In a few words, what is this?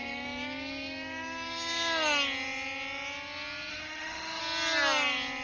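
model aircraft engine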